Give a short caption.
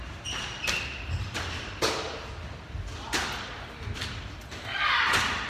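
Squash ball struck by rackets and hitting the court walls.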